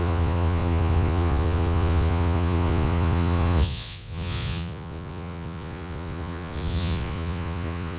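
Metrolink diesel locomotive running with a loud, steady low engine hum. Short bursts of air-brake hiss come about halfway through and again near the end.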